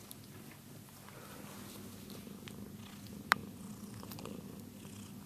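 Domestic cat purring steadily, close up. A single sharp click about three seconds in.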